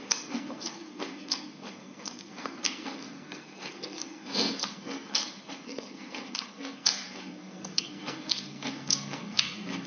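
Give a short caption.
A person chewing and lip-smacking while eating soft khichdi by hand, with many quick wet mouth clicks, and fingers squishing the rice-and-lentil mix.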